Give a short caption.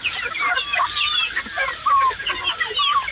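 A flock of chickens clucking continuously, many short calls overlapping.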